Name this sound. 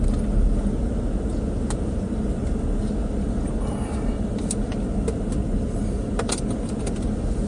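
pickup truck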